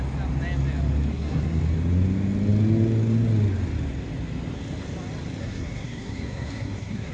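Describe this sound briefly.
Road traffic.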